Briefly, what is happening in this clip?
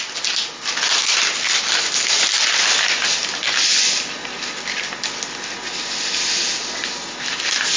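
Irregular spells of crinkling and crackling as dry citric acid is measured out into a small cup.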